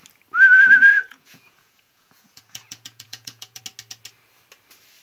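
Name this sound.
whistle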